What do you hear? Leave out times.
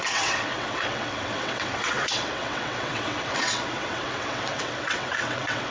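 Stainless steel pressure cooker lid being unlocked and opened.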